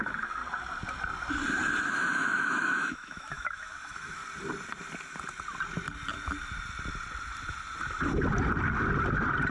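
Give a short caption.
Scuba diver breathing through a regulator underwater.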